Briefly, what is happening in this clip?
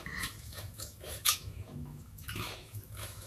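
A person chewing food, with many small, irregular clicks from the mouth.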